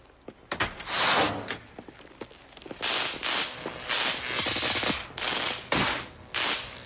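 A series of loud, sharp bangs and crashes with reverberation: one longer burst about a second in, then from about three seconds on an irregular run of bangs coming several to the second.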